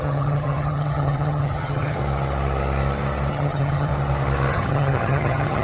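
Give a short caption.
Tractor diesel engine running hard under load, its pitch dipping and recovering a few times.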